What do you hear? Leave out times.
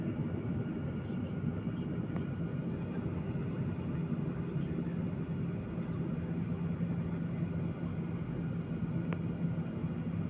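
Jet airliner's engines heard from inside the passenger cabin: a steady rumble with a low hum that shifts slightly in pitch, as the plane moves on the ground at the runway.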